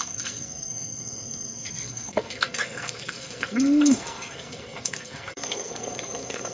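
Eggs cracked onto a hot griddle over a camping gas burner: a few sharp shell clicks, then sizzling as they start to fry. About three and a half seconds in comes one short hooting note that rises and falls, and a cricket chirps steadily in the first and last parts.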